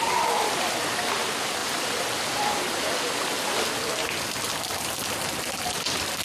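Heavy rain falling on a flooded street, a steady hiss with sharp drop ticks that grow more frequent from about three and a half seconds in.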